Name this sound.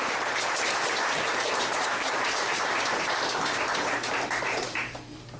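crowd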